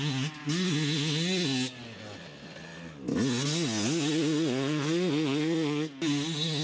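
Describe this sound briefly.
2020 Yamaha YZ250 single-cylinder two-stroke dirt bike engine revving hard under load. Its pitch rises and falls with the throttle, with several brief drops where the throttle is shut off.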